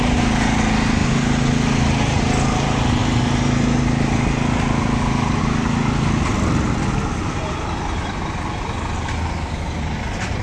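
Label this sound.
vehicle engine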